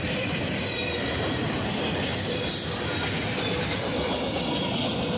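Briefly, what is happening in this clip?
Freight train of autorack cars rolling past at close range: a steady loud rumble of the wheels on the rails, with high wavering wheel squeal over it.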